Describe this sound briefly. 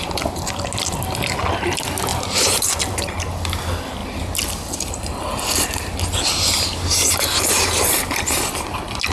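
Close-up eating sounds: several people chewing and biting chewy baby octopus and chicken, with frequent short sharp clicks and mouth noises.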